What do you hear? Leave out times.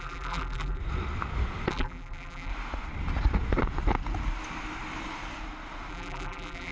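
Wind buffeting the microphone of a rider-mounted camera while kite foiling across choppy water, over a steady rush of air and water.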